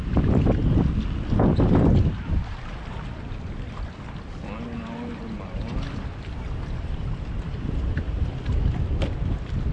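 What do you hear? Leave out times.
Strong wind buffeting the microphone.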